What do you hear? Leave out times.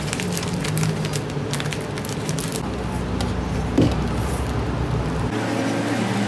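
Florist wrapping paper being folded and handled, crinkling and rustling.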